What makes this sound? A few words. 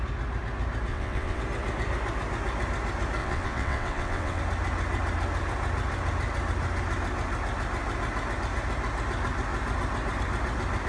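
crawler engine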